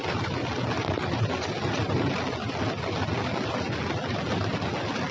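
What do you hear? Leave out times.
Light rain falling steadily, an even hiss.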